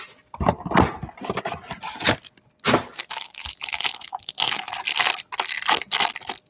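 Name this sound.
plastic wrapper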